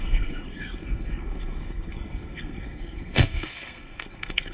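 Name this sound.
airgun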